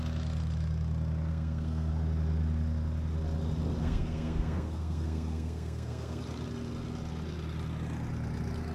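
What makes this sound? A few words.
plate compactor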